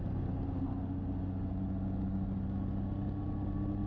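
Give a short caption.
Triumph Tiger 800 XCA's 799 cc inline-triple engine running steadily while riding.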